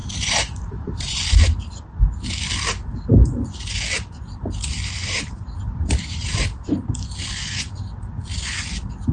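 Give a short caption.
Craft knife blade scraping thin slices off a block of compacted kinetic sand.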